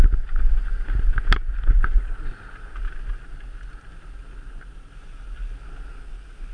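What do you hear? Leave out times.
Wind buffeting the microphone of a camera riding on a mountain bike as it descends.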